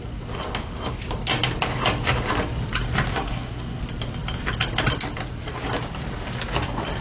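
Metal clips and hooks on pipe-plug tether cables clinking and clicking as they are handled and fastened, in irregular taps with brief metallic jingles.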